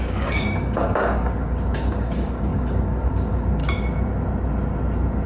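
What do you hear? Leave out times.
Spoons and chopsticks clinking and scraping against stainless steel and ceramic bowls during a meal: scattered light clinks.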